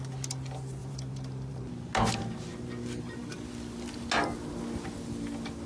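Hand ratchet on a 17mm socket and extension loosening a scooter's oil drain bolt: light ratchet clicking with two sharp metallic clacks about two seconds apart. A faint steady hum runs underneath.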